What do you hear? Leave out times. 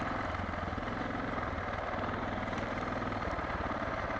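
Suzuki DR650's single-cylinder four-stroke engine running steadily under way on a dirt trail.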